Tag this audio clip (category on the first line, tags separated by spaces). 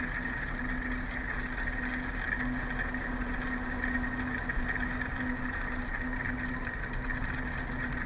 Soundscapes > Nature
modified-soundscape sound-installation nature data-to-sound soundscape Dendrophone phenological-recording